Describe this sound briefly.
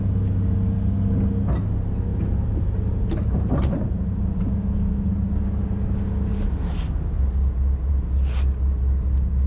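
Dump truck's diesel engine idling steadily.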